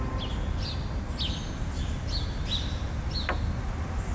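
Small birds chirping: a string of short, high chirps, with one longer call sliding steeply down in pitch about three and a half seconds in, over a faint low outdoor rumble.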